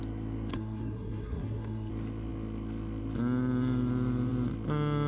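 A steady low hum, then about three seconds in two long held notes, one after the other, each at a steady pitch.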